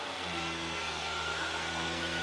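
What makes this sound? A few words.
diesel truck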